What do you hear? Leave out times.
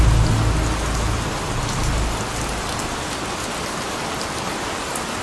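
Steady rain ambience: a dense, even hiss of rainfall with scattered drop ticks.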